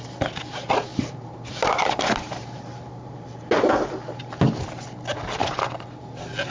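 Small cardboard trading-card boxes handled and set down on a table: a series of short knocks, taps and scuffs, with a steady low hum underneath.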